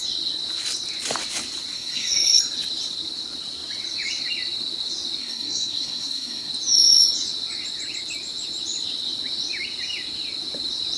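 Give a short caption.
A steady, high-pitched insect drone.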